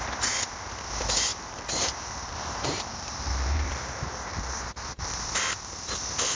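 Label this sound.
plastic clips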